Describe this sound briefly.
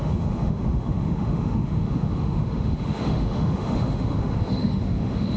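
Car driving along a road: a steady low rumble of road and wind noise that does not let up.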